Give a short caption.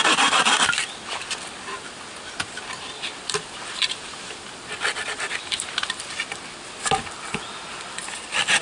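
Folding hand saw cutting through dry wooden poles with quick back-and-forth strokes, in three bouts.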